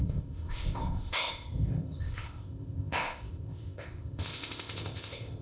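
Kitchen handling noises: a few scattered knocks and clicks, then a fast run of rattling clicks for about a second near the end, over a steady low hum.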